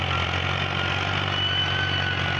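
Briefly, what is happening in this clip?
New Holland Ghazi tractor's diesel engine running steadily under load, pulling a heavy trolley of sugarcane.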